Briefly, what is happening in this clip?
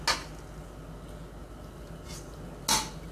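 Three short, sharp knocks of a metal colander against a frying pan as pasta is tipped in.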